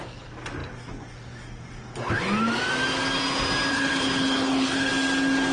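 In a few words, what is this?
shop vacuum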